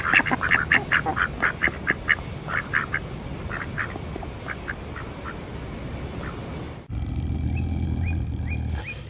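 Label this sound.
duck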